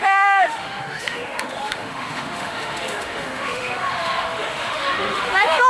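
Spectators cheering runners on at a track race: a loud, high-pitched shout at the start and again near the end, with crowd chatter and faint distant voices between.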